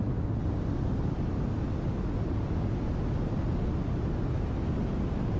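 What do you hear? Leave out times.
Steady in-flight noise of a Diamond DA62 twin turbodiesel, its engines and airflow making an even rush with no clear pitch.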